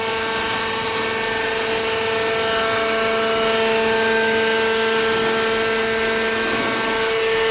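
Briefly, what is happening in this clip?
Horizontal hydraulic paper baler running: a steady machine whine from its motor and hydraulic pump.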